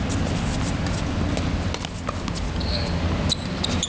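Tennis balls being struck by racquets and bouncing on a hard court: a few separate sharp pops, one about two seconds in and several close together near the end, over a steady low background rumble.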